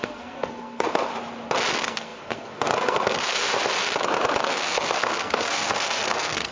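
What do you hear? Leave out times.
Fireworks display: a continuous barrage of aerial shells bursting and crackling, with brief lulls between volleys.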